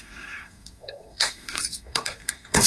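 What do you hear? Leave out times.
Pressed eyeshadow powder being scraped out of a makeup palette's pans with a plastic stick, in short rasping bursts of scratching. Later come scattered sharp clicks and taps of small plastic items being handled.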